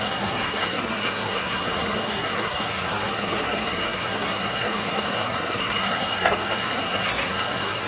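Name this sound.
lathe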